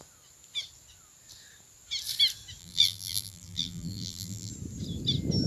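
Small wild birds chirping in short, high calls, some in quick runs. In the last two seconds a low rustling handling noise builds up and becomes the loudest sound as the shot ground dove is picked up off the dirt.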